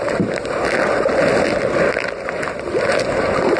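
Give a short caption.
Kayak paddle strokes splashing and sloshing through choppy lake water, with wind rushing over the phone's microphone.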